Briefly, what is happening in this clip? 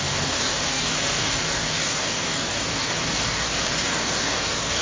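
Light single-engine propeller plane's piston engine running steadily, heard from inside the cockpit with a strong rush of air and propeller noise, its tone shifting slightly with small power changes on the approach.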